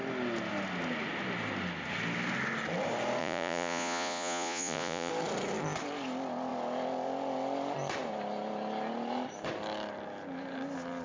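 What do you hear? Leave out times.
Rally car engines revving hard through a corner, the pitch climbing and dropping repeatedly with throttle and gear changes. One of the cars is a BMW E30 rally car.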